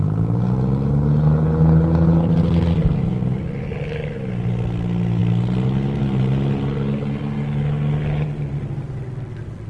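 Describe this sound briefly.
Swaraj 963 FE tractor's diesel engine revved hard at full throttle.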